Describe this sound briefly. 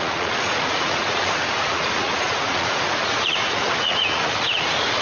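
Steady rushing of running water.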